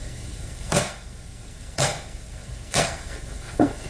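A rubber Sky Ball bouncing on the floor: three sharp bounces about a second apart, then a softer, quicker fourth bounce near the end as the bounces begin to shorten.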